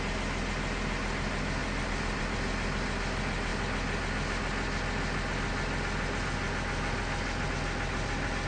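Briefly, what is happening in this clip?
Case IH Puma 155 tractor's six-cylinder diesel engine idling steadily, heard from inside the cab.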